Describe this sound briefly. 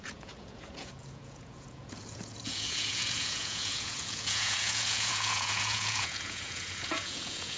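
A whole fish sizzling on a hot ribbed grill pan. A run of quick ticks comes first.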